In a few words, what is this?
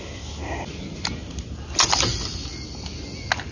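fish handling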